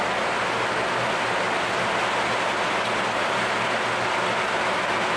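Rain falling, a steady even hiss.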